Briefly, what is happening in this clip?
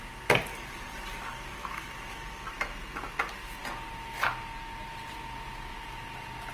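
Irregular clicks and knocks of baby tricycle parts being handled and fitted together by hand.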